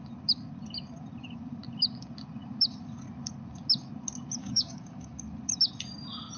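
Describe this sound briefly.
Great tits in a nest box giving many short, high peeps at irregular intervals over a steady low hum.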